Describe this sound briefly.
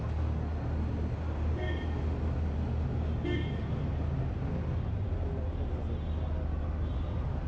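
Busy city street traffic: a steady low rumble of car, taxi and bus engines, with scattered voices of passersby.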